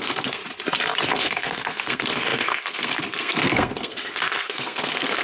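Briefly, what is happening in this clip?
Hard, reformed gym chalk dyed pink being crushed and crumbled in bare hands: a continuous, irregular crunching and crackling made of many small snaps.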